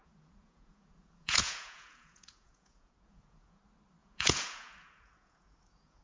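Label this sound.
rifle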